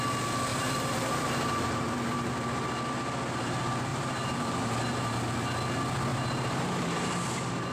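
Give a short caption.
Amtrak EMD F59PHI diesel locomotive rolling slowly through the platform at the head of its train.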